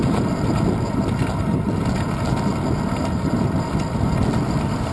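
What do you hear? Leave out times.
Steady wind buffeting and road rumble picked up by a handlebar-mounted GoPro Hero 2 on a bicycle rolling along asphalt, a loud, low, wavering rush.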